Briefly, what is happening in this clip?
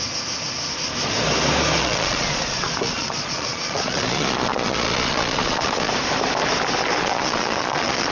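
Suzuki Jimny's four-cylinder petrol engine running and pulling away, its tyres crackling over loose gravel, over a steady chirring of insects.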